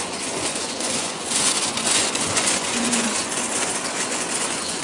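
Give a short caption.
Outdoor ambience while walking with a phone.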